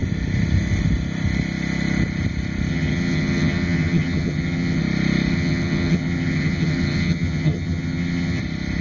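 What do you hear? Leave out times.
An engine running steadily at idle, a low hum that holds the same pitch throughout, with no revving.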